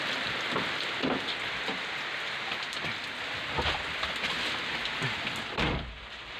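Heavy rain falling on a vehicle's roof and windshield, heard from inside the cab, with scattered drops ticking close by. A loud thump about six seconds in, after which the rain is quieter.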